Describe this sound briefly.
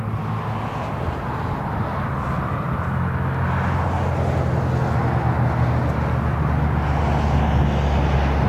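Diesel locomotives of an approaching freight train running with a steady low engine drone, with wheel and rail noise growing as the train nears.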